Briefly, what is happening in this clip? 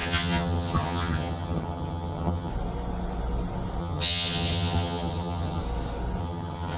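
Stainless steel toilet in a Metro-North M7 railcar flushing.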